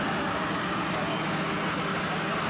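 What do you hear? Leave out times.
Lamborghini Gallardo's V10 engine running steadily at low revs as the car creeps into a parking space.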